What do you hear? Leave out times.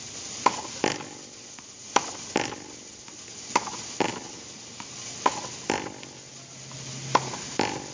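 Tennis ball being hit against a practice wall in a steady rally: sharp pops of the racket strike.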